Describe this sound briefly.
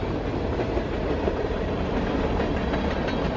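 BNSF westbound manifest freight train's tank cars and boxcars rolling past: a steady, loud rumble of steel wheels on the rails.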